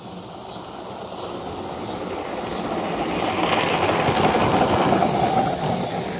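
A ride-on scale live-steam locomotive running past on a backyard track, growing louder to a peak about three and a half to four and a half seconds in and fading as it goes by.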